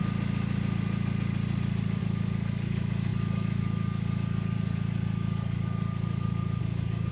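An Audi TT Mk2's turbocharged 2.0 TFSI four-cylinder idling steadily through a freshly fitted 3-inch exhaust with a Scorpion downpipe and sports cat, left running to check for exhaust leaks. A faint steady whine sits above the low idle hum.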